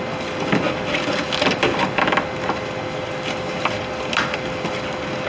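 Crinkling and light clicks of a plastic door moisture shield being handled and peeled back from the truck door frame, with one sharp click about four and a half seconds in.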